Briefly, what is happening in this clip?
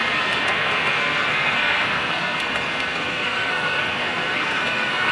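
HO scale model double-stack container train rolling past: a steady whirring of wheels on the track with a high, even whine over it and a few faint clicks.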